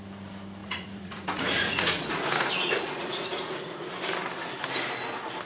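A Westinghouse hydraulic elevator, modernized by Long, stopping at a floor. A steady low hum from the machinery cuts off about one and a half seconds in. The doors then slide open with a rolling, rattling noise and high squeaks for a few seconds.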